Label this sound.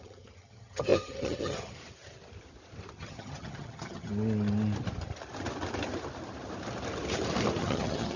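pigeons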